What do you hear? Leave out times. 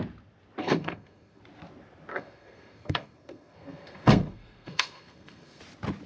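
A series of thumps and knocks as a person moves about in a pickup truck bed.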